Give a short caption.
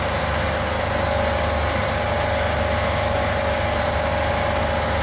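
Steady mechanical whirring hum with hiss from a running 8mm film projector.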